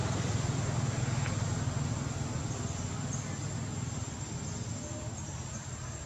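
Outdoor background noise: a steady low rumble that slowly fades, with a thin, steady high tone above it.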